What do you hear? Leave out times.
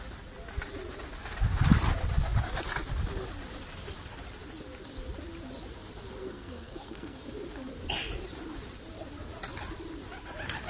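Domestic pigeons cooing, a low wavering warble that runs on and off throughout, with scattered sharp clicks.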